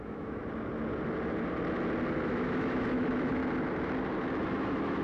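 Engine of a LeTourneau-Westinghouse rubber-tyred motor scraper running hard as the machine drives across the earthworks. It grows louder over the first couple of seconds, then holds steady.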